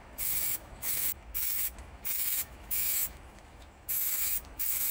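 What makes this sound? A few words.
spray can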